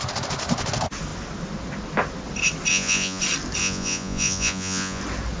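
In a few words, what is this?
paintbrush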